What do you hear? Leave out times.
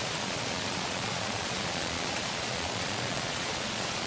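Rushing water of a rocky forest stream, a steady even hiss.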